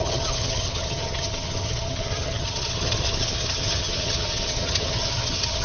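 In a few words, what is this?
frying onions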